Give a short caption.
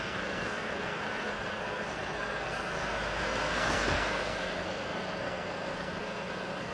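Road traffic on a wet road.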